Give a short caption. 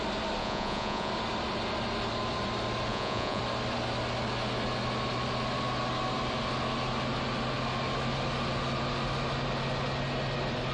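1952 GMC XM211 truck's engine and drivetrain heard from inside the cab while pulling away and driving.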